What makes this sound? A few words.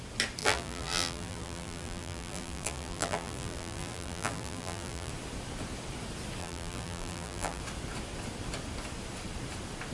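screwdriver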